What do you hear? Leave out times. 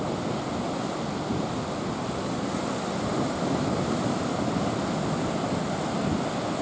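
Ocean surf breaking and washing around coastal rocks: a steady rushing wash that swells slightly now and then.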